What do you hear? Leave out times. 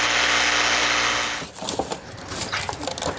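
A cordless drill runs briefly.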